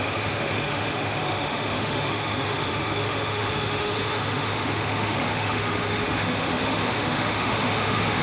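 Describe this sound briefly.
Plastic film extrusion machine running: a steady mechanical whirr and hum from its motors and rollers.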